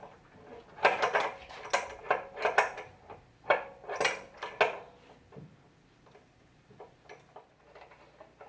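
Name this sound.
water line fitting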